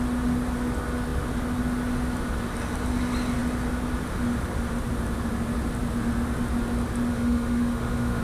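Engine on a moored canal barge running steadily: a constant low hum holding one pitch.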